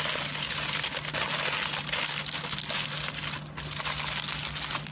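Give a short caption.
Aluminium foil crinkling and crumpling as hands fold and press it into a tight parcel, in a dense run of crackles.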